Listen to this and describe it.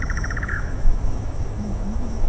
Soundscapes > Nature
Night Ambience, Cát Tiên, Vietnam (April 19, 2019)
Nocturnal soundscape recorded in Cát Tiên, Vietnam. Features insects, birds, and faint activity under the night sky.
Vietnam, insects, nocturnal, night, Ct, Ph, village, rural, ambience, ambient